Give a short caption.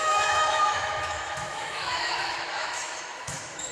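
Indoor volleyball being played in a large echoing sports hall: repeated sharp smacks of the ball being passed, set and hit, mixed with players calling and spectators shouting.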